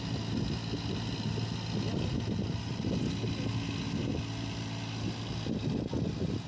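Eicher 557 4WD tractor's diesel engine running steadily under load while its rear rotavator churns through deep, waterlogged mud. Irregular splashing and churning sounds ride over the engine hum.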